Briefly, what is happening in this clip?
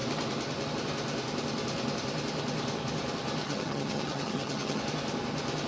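A small electric machine running with a steady low hum, swelling slightly a couple of times.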